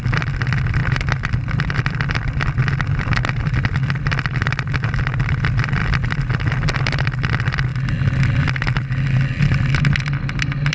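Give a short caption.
Wind rushing over a bike-mounted camera's microphone and road-bike tyres rolling on rough asphalt: a steady low rumble with frequent small rattles and knocks from road vibration.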